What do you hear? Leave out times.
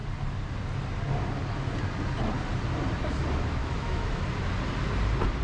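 Steady low rumble of idling cars and traffic in a covered, concrete-roofed driveway.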